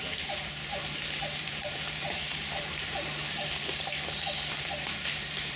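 Bornean rainforest ambience: a steady high-pitched whine over a short low note repeating about twice a second, with a few sharp clicks, the loudest about two and five seconds in.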